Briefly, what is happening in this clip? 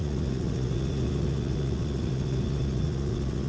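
Helicopter in steady flight heard from inside the cabin: a constant low drone of engine and rotor, unchanging in pitch and level.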